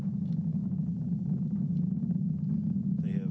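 Falcon Heavy rocket's 27 Merlin engines in ascent shortly after going supersonic, heard as a steady low rumble without a break.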